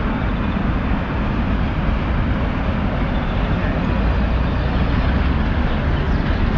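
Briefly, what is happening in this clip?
Articulated tram running past close by on its rails, a steady rumbling noise that swells as it draws level.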